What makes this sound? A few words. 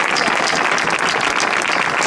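crowd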